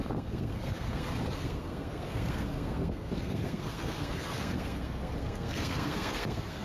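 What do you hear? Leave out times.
Wind buffeting the microphone over water rushing past a moving boat, a steady hiss that swells in gusts.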